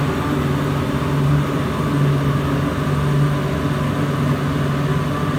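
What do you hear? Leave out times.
Countertop electric blender running steadily, its motor blending an apple milkshake.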